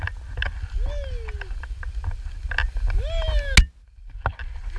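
Skis running through powder snow with a steady low wind rumble on the microphone and scattered snow and pole clicks. A voice gives two long whoops that rise then fall, a third starting near the end. About two-thirds of the way in, a sharp knock cuts the sound to silence for half a second.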